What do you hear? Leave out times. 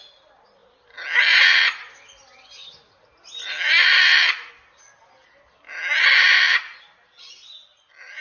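Macaw squawking.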